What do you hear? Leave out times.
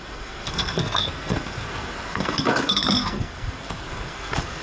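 Glass bottles and aluminium drink cans clinking and knocking together as they are handled out of a cardboard box and dropped into a plastic bag, with rustling of the bag and cardboard. Several of the knocks ring briefly like glass.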